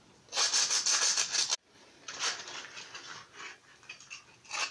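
A stiff pad or brush scrubbed back and forth over the rough surface of a cast-cement figure, brushing off sanding dust before painting. A quick run of strokes about half a second in, then lighter, spaced strokes, and a few stronger ones near the end.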